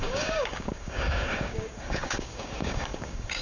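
Footsteps of hikers walking down a dirt and rock trail, with scattered scuffs and knocks.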